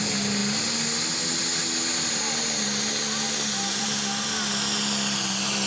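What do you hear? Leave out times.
Turbocharged diesel engine of a John Deere Limited Pro Stock pulling tractor held at full throttle under load while pulling the sled, a steady engine note with a high turbo whine above it that falls slowly.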